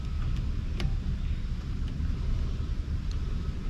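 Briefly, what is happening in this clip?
Scattered sharp clicks and taps of plastic and small metal parts as a new air-cleaner bracket is fitted by hand onto a Ryobi string trimmer's carburettor, over a steady low rumble.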